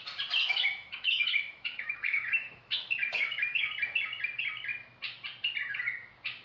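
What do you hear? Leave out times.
Bulbul singing on and on.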